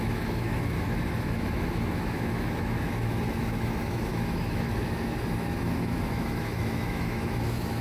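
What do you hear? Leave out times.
Electric hair clippers buzzing steadily with a low hum while a head is shaved bald.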